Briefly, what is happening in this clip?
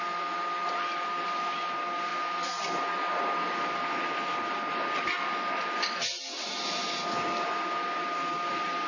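Steady whirring hiss of a CNC hydraulic die-forging hammer and its robot manipulator running.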